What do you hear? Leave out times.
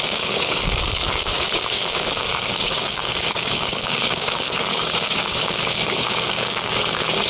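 Masala-coated fish pieces deep-frying in hot oil in an earthen pot: a steady, dense sizzle of bubbling oil.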